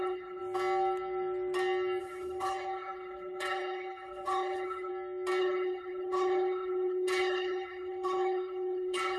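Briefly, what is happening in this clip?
Small 230 kg church bell, St. Błażej, rung before a service.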